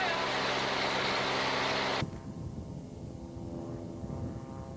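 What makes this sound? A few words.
airplane engine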